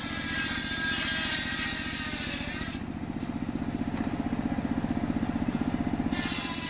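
Engine-driven circular sawmill running: its engine runs steadily with a fast, even pulse while the large saw blade spins.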